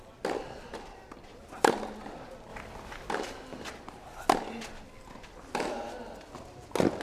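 A tennis rally: tennis balls struck by rackets in a steady back-and-forth, a sharp hit about every second and a quarter, with two quick knocks close together near the end.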